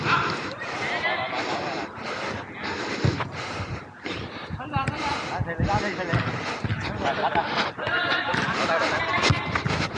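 A football being kicked on an artificial-turf pitch: a sharp thud just after the start and a louder one near the end, with weaker thuds between. Players call out across the pitch throughout.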